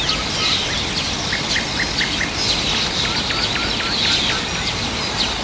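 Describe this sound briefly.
Several songbirds singing at once, a continuous run of chirps, trills and short whistles from the riverside trees.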